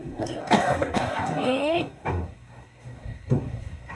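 Speech: a person's voice talking, with a drawn-out, gliding stretch of voice about a second in, and a short knock near the end.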